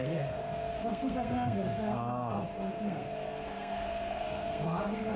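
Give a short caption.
Electric pressure washer running with a steady motor whine while its spray gun jets water onto a car's bodywork. A man's voice talks over it at times.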